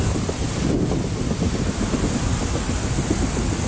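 Steady rumbling noise with a hiss above it.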